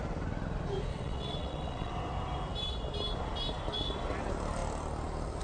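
Motorcycle engine running at low speed in street traffic, a steady low rumble. A few short, high-pitched beeps sound in the middle.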